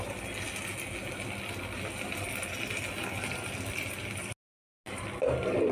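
Egg curry simmering in a pot, a steady hiss, cut by a half-second gap near the end. Just after the gap, a short knock as a glass lid is set on the pot.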